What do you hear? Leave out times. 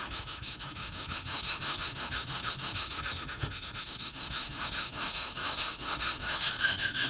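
Steel knife blade (154CM) scraped back and forth on a coarse 500-grit whetstone, a continuous rapid rasping of strokes grinding chips out of the edge.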